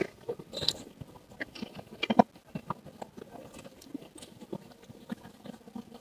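A person chewing a piece of chicken close to the microphone: soft, irregular crunches and mouth clicks, the loudest about two seconds in.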